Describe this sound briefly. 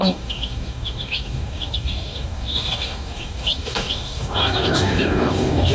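Cheonggye chicks peeping in a steady, high, rapid chorus.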